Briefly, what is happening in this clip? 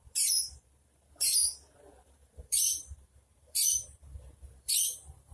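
Lovebird in a long ngekek.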